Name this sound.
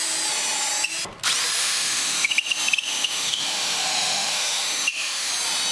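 drill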